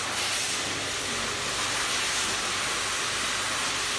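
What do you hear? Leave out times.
Vertical packing machine and 14-head weigher line running: a steady hiss over a low, even hum.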